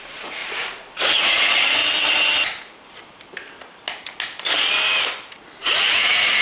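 Cordless drill-driver with an 18 mm spade bit boring into the end of a green hazel pole, running in three or four bursts of about a second each with short pauses between.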